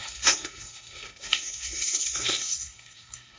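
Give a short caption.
Raw banana slices frying in mustard oil in a kadai, sizzling while a spatula turns them, clicking and scraping against the pan.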